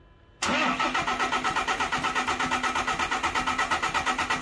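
Starter motor cranking a VW Crafter's 2.0 four-cylinder diesel engine, starting about half a second in. It makes an even, rapid pulsing of about ten beats a second over a steady whine, without the engine firing, while the injector leak-back is being tested.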